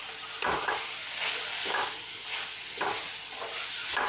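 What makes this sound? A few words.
spatula stirring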